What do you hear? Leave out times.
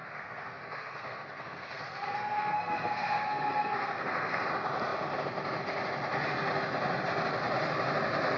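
Narrow-gauge steam locomotive sounding its steam whistle as it approaches a level crossing.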